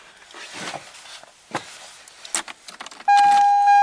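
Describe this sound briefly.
Keys rustling and clicking at the steering column of a 1993 Toyota Camry.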